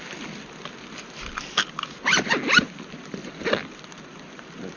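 A camera backpack's zipper pulled open in several short rasps, about two seconds in and again a little later, as the camera gear is taken out.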